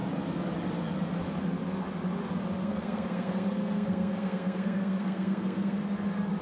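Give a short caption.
Engines of a pack of oval-track race cars running together as they lap the circuit: a steady, blended engine drone that shifts slightly in pitch as cars go by.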